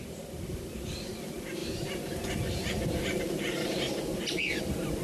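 Acorn woodpeckers giving a string of short, harsh calls, with two louder downward-sweeping calls, one at the start and one about four seconds in, over the steady low drone of an airplane passing overhead.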